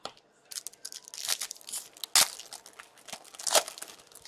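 Foil hockey card pack wrapper crinkling and tearing as a pack is ripped open by hand, with a few light clicks of cards being handled. The crinkling comes in uneven bursts, two of them loudest.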